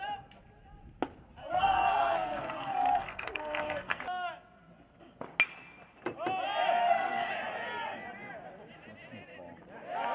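A metal baseball bat strikes the ball with one sharp crack and a short ping about five and a half seconds in. Voices shout from around the field before and after the hit, with a smaller click earlier on.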